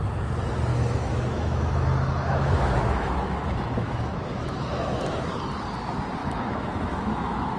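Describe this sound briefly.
Freight train rolling past.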